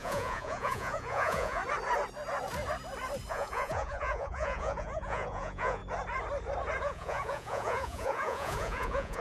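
A pack of stray dogs barking and yipping without pause, many voices overlapping. This is territorial barking at a stranger crouched among them in the street they guard.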